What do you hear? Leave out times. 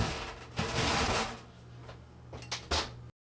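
Metal frames clamping a styrene sheet knock and clank as they are handled and slid onto an oven rack.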